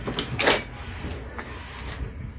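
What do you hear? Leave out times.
A series of knocks and rattles from the bus's glass driver's cab door being handled and opened, over a low steady rumble.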